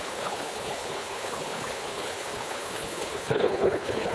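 Heavy rain pouring down onto the lake in a steady hiss. About three and a half seconds in, the rush turns louder and duller.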